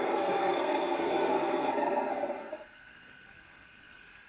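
Simulated truck engine idling steadily from an RC truck's ESS One engine-sound unit, fading out about two and a half seconds in.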